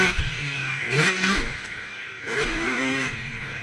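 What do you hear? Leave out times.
Motocross bike engine, recorded from the rider's helmet camera, revving up and down in pitch again and again as the throttle opens and closes around the track.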